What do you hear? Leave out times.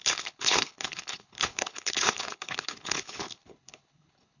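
Foil wrapper of a trading-card pack being torn open and crinkled by hand.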